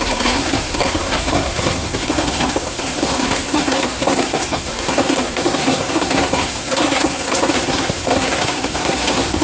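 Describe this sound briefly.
Rain falling steadily during a night thunderstorm, a constant hiss with fine patter.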